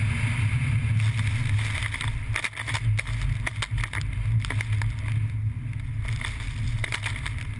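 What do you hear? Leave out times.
Seat Leon FR's engine running under load with a steady low drone, while its tyres hiss through water on a soaked skid-training surface and spray rushes past.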